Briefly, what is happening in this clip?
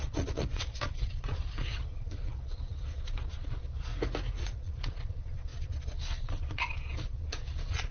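Pencil scratching short marking strokes on fabric along a ruler, with light ticks and rubs as the ruler and cloth are handled, over a steady low hum.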